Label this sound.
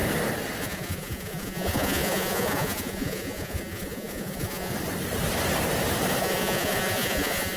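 ocean surf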